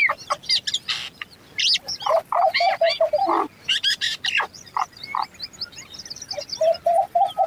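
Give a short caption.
Birds chirping with quick, high calls and trills.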